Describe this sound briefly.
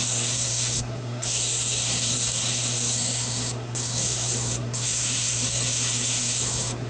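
Airbrush spraying water-thinned Black 3.0 acrylic paint: a steady hiss of air that stops and starts a dozen or so times as the trigger is released and pressed again, over a steady low hum. The thinned paint foams and sprays poorly.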